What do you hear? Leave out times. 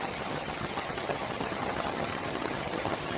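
Heavy rain falling steadily, pattering on paved ground and leaves.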